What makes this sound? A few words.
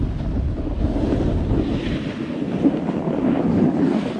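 snowboard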